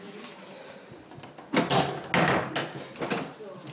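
A quiet stretch, then a short cluster of knocks and scuffs starting about two seconds in and lasting about a second and a half.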